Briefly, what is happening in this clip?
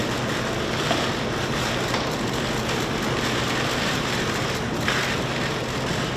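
Many camera shutters clicking in rapid, overlapping bursts, a dense steady clatter.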